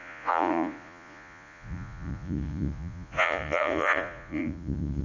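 Rough collie puppy barking at its toy: one falling yelp about half a second in, then three quick barks close together a little after three seconds, over a low rustling underneath.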